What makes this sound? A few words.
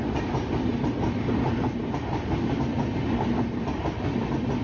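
passenger train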